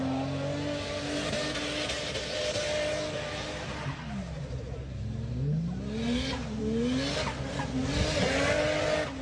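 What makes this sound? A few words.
car engine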